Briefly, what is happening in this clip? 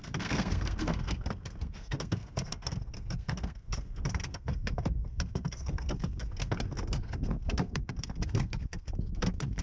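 Rapid, irregular sharp clicks and taps over a steady low rumble of wind on the microphone.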